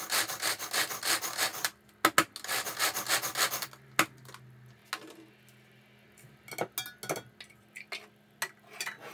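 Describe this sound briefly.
Walnuts being chopped in a small hand-operated food chopper.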